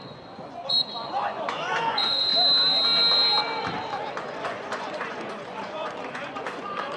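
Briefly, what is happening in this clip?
Players and a small crowd shouting during a floodlit football match, with an occasional thud of the ball.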